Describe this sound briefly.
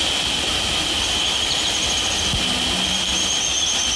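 Insects trilling: a steady high-pitched trill.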